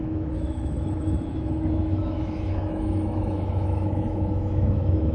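Road traffic on a city street: a continuous low engine rumble with a steady hum. Two faint high whines come and go, about half a second in and again around the middle, and the rumble grows louder near the end.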